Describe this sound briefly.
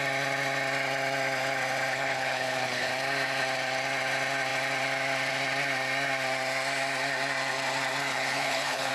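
Stihl chainsaw running at full throttle in a chainsaw mill, ripping lengthwise through an ash log. Its engine note is steady.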